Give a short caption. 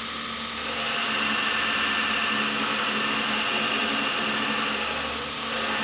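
Belt grinder running, its abrasive belt grinding the jaws of forged mild steel tongs to true them up evenly: a steady hiss of belt on steel over the motor's hum.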